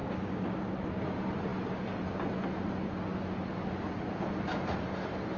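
Steady airport background noise: a constant low mechanical hum under a broad rush, with a couple of faint clicks near the end.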